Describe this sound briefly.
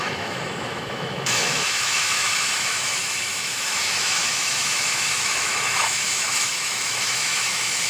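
Oxy-fuel cutting torch hissing steadily as it cuts through steel track-shoe bolts, throwing sparks.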